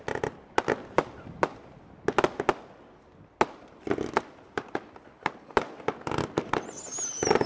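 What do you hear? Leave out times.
Aerial fireworks display: launches and shell bursts cracking in rapid succession.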